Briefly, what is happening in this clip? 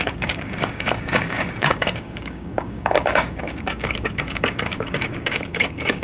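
Small precision screwdriver turning screws out of a plastic lamp base: irregular small clicks and scratching of the bit in the screw heads.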